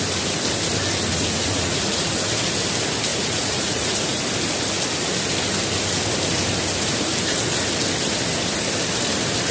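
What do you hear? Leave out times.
Steady rain falling on dense garden foliage: an even, unbroken rush of noise that holds at the same level throughout.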